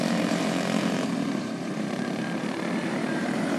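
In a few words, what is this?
go-kart engine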